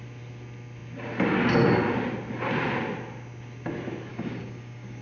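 Cut board panels being handled and laid together on a saw-guide table to test a mitre joint: two stretches of sliding and scraping with a knock, then two sharp knocks of board on board, over a steady low hum.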